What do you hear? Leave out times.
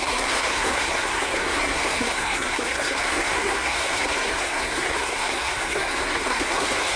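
Shallow stream running fast over a riffle, a steady rushing, babbling water sound.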